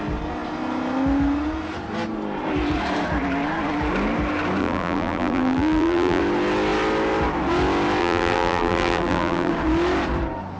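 Drift car engines revving hard and bouncing up and down in pitch while the tires squeal and skid through a tandem slide. The revs climb in the middle and ease off just before the end.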